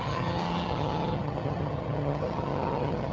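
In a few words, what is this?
model airplane engine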